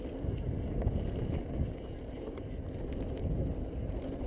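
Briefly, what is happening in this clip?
Mountain bike riding fast down a dirt and gravel trail: a steady rumble of tyres on the loose surface, with small irregular knocks and rattles from the bike over the bumps.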